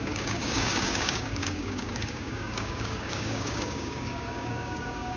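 A brown paper takeout bag rustling and crinkling as it is pulled open and handled, loudest at the start and again about half a second in, over a steady low hum.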